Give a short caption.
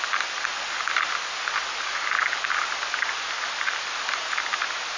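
Rice weevil larvae active inside durum wheat grains, picked up by a high-sensitivity sensor: irregular clusters of tiny clicks over a steady hiss. The bouts of clicking alternate with quieter lulls, showing the rhythm of the larvae's activity.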